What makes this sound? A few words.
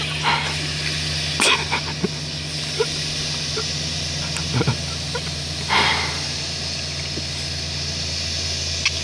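exhaust whistle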